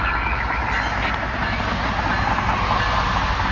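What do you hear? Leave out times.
Diesel engine of a GE ES44AC locomotive running, a steady noise with no clear rhythm or break.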